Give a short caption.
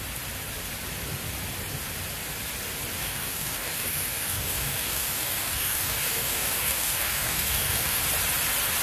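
Steady rain falling in a thunderstorm.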